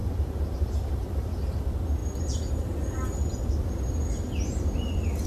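Green-winged saltators singing faintly in the distance, answering each other with short whistled phrases that fall in pitch and a few thin high held notes, coming in about halfway. Under them runs a steady low rumble.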